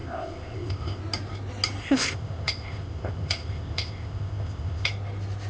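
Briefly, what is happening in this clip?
Small kitchen knife tapping and scraping on a plate as pickled cucumbers are chopped, about a dozen sharp irregular clicks. A steady low hum runs underneath.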